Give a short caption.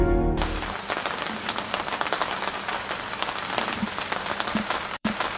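Light rain pattering: an even, crackly hiss of many small drops.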